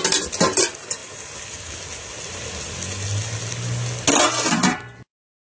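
Clinks and scrapes of metal on a large aluminium cooking pot, with a faint sizzle of the simmering chicken masala. A louder clatter of the pot's metal lid comes near the end, then the sound cuts off abruptly.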